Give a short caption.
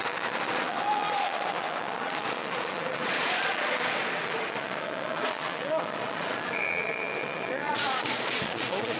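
Ice hockey rink sound: voices from players and spectators over skates and sticks on the ice.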